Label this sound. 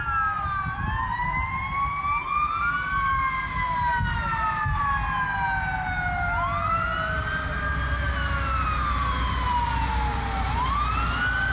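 siren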